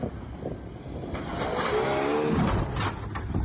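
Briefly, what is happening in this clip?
A lifted 4x4 on oversized mud tyres accelerating hard past at close range, wheels spinning in loose dirt.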